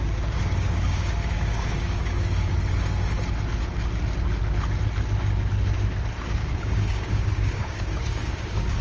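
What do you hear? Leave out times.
Sailboat under way: a steady low rumble, with wind buffeting the microphone and water washing along the hull.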